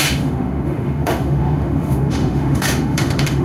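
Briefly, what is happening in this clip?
Sharp clicks and snaps of plastic parts as an HP LaserJet printer's scanner unit is handled and fitted by hand, about a dozen at irregular intervals, over a steady low hum.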